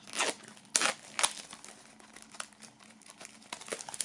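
Plastic shrink-wrap film crinkling and crackling as it is torn open and peeled off a CD slipcase. There are a few sharp crackles about half a second and a second in, then lighter, scattered crackles.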